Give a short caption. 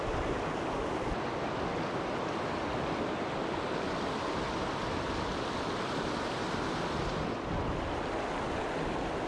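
River rapids rushing over boulders: a steady wash of whitewater, with wind gusting on the microphone as an uneven low rumble.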